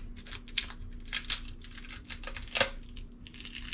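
Thin plastic lid being pried and peeled off a plastic tub of shucked oysters: a run of crinkles and crackles, with a sharper click about three seconds in.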